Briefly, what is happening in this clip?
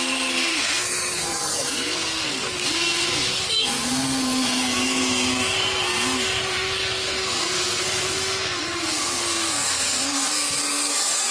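Huina 1593 RC excavator's electric motors whining as the arm and bucket work, the whine jumping between two pitches and dipping and rising again as the motors start, stop and take load, over a rough scraping of dirt and gravel.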